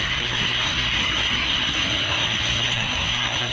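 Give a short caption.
Fire engine running steadily at pumping speed, supplying the charged hose lines, with a steady hiss over its drone.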